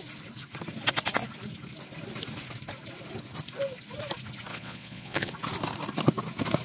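Scattered light clicks and taps of a wire whisk and utensils against a steel mixing bowl of batter, in small clusters about half a second in, past the middle and toward the end.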